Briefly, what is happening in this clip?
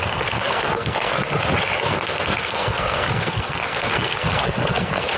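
Recumbent bike's tyres rolling over a loose gravel road: a steady rolling noise with many small clicks and rattles from the stones.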